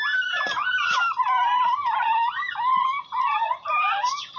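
Pinscher puppies whining and crying: a run of high-pitched, wavering whimpers, several voices overlapping, with brief gaps.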